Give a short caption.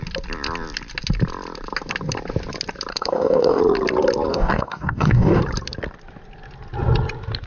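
Water sloshing and gurgling around a snorkeller's camera, with many scattered clicks and knocks.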